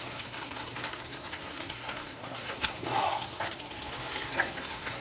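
Hot oil bubbling and crackling steadily in a deep fryer, over a steady low hum, with light rustling and clicks as fried fish pieces are moved about on paper towels.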